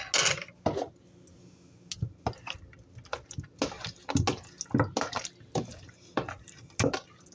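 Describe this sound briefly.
Hands turning and rubbing raw chicken drumsticks in a wet marinade in a ceramic bowl: irregular wet squelches and slaps, some in quick clusters, with short pauses between.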